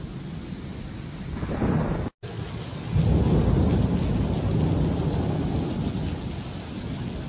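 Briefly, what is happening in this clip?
Heavy rain pouring down in a thunderstorm.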